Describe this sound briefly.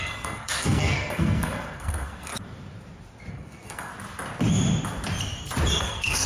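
Table tennis ball being struck by bats and bouncing on the table in rallies: a quick series of sharp, ringing clicks.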